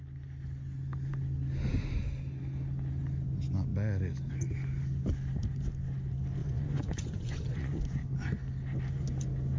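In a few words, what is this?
motor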